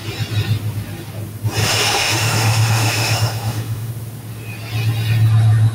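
Slow, faint breaths of a person holding a reclined yoga pose: a long breath in the middle and another beginning near the end, over a steady low electrical hum.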